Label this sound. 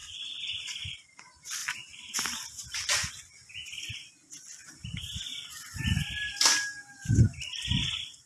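rooster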